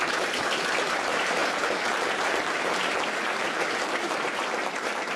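A seated audience applauding: dense clapping that starts all at once and slowly tapers off.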